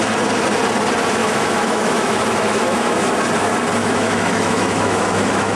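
Sikorsky S-61-type twin-turbine helicopter flying overhead: a steady, even rotor and turbine noise with a low hum.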